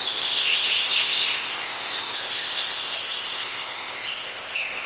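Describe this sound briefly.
Dense chorus of birdsong: many overlapping high chirps, rapid trills and falling whistles, continuous and steady in level.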